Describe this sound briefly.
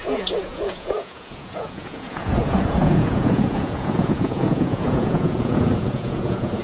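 Rain falling steadily.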